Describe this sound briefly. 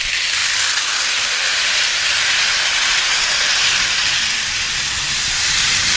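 Model passenger train running on its track, with a steady hissing rattle from its motor and wheels.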